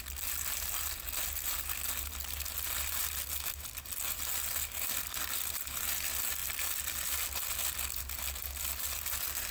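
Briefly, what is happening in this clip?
A thin disposable plastic glove crinkling and rustling against a banana leaf as a gloved hand rubs and presses minced lemongrass and chili into a whole snakehead fish, with many small crackles throughout. Under it runs a steady low hum.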